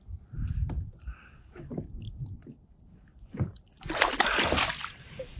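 A hooked perch splashing at the surface beside a kayak as it is landed, with a short burst of splashing about four seconds in, after a few small knocks and splashes of water.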